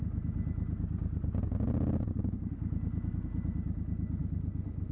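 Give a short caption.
Triumph Scrambler 1200 XC's 1200 cc parallel-twin engine running at steady cruising revs.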